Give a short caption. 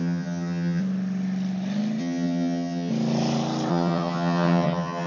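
Jet boat's 455 big-block V8 running under way, its pitch mostly steady and shifting a few times as the throttle changes.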